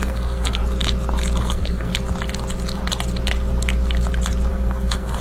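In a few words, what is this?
dog chewing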